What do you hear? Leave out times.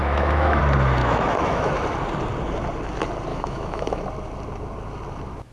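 A Ford Ranger Raptor pickup drives past close by, engine running, getting louder as it approaches and fading as it goes away. Its tyres crunch over dry leaf litter and mud, with a few sharp cracks as it passes.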